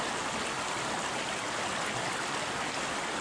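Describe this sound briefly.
Shallow, rocky stream flowing over stones right at the microphone: a steady wash of running water.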